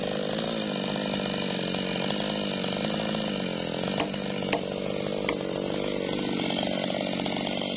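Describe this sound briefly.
New West 628 two-stroke petrol chainsaw cutting a leucaena (lamtoro) log, held at high revs.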